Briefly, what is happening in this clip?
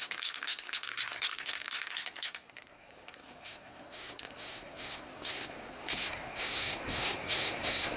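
Aerosol spray paint hissing and abrasive rubbing on a bare steel stove register plate as it is prepared and painted black.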